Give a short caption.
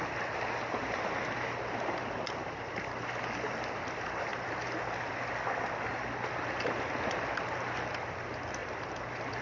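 Steady rush of water washing against a rocky shore, with a few sharp, isolated clicks.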